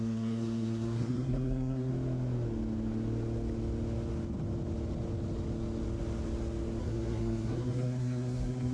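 Sea-Doo Explorer Pro 170 jet ski's Rotax 1630 ACE three-cylinder engine running at a steady cruise, with the rush of water under the hull. The engine note steps down about two and a half seconds in and rises again about seven and a half seconds in as the throttle changes.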